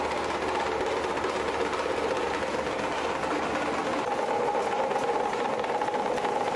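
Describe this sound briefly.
Electric fans running at speed.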